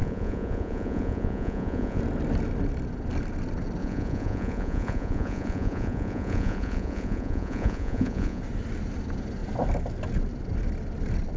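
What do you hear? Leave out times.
2007 GMC Canyon pickup being driven, its engine and road noise heard from inside the cab as a steady rumble.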